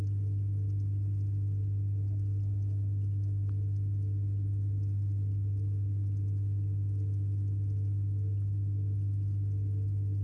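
Loud, steady low hum of a tank pump running, heard through the water, with fainter higher tones above it.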